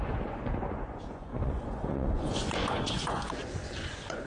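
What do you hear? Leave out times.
A deep rumbling boom, like a cinematic logo sting, slowly fading away.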